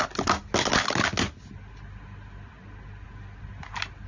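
Hard plastic sport-stacking cups clattering in quick succession as they are stacked up and down at speed, for about a second and a half before stopping.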